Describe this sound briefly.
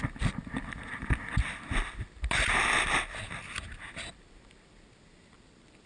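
Kayak paddling.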